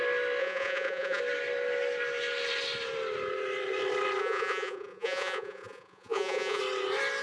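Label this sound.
train whistle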